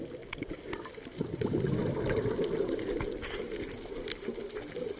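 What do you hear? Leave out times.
Scuba diver breathing through a regulator, recorded underwater through a camera housing.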